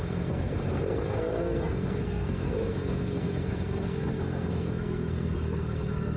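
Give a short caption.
Honda PCX 150 scooter's single-cylinder engine running while riding, under heavy low wind and road rumble.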